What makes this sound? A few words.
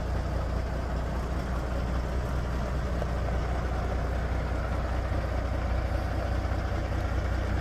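truck engine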